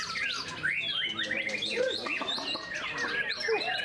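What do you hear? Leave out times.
White-rumped shama (murai batu) singing without a break in a fast, varied stream of whistled and chattering phrases.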